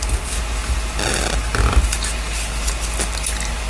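Cardstock being handled and pressed together by fingers: faint paper rustles and light taps, with a short burst of rustling a little over a second in, over a steady low hum.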